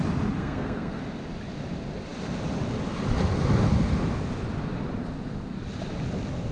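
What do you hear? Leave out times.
Small waves breaking on a pebble beach and washing over the stones.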